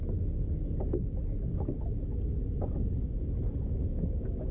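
Wind buffeting the microphone on the deck of a bass boat: a steady low rumble with a faint steady hum under it, and a few light clicks.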